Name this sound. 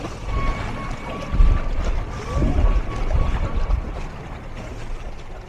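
wind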